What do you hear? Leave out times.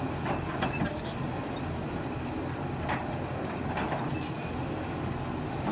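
Hyundai R290 crawler excavator's diesel engine running steadily under load as its bucket digs into a rocky hillside, with scattered sharp knocks and scrapes of rock against the steel bucket.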